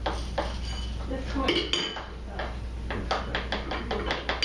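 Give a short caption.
Spoons clinking and scraping against small bowls in quick, irregular taps, as flour and rice are scooped into balloons to fill stress balls.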